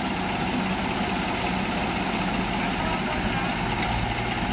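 Swaraj tractor's diesel engine running steadily under load as the tractor drives through deep mud, a rear wheel spinning. A short sharp pitched sound comes near the end.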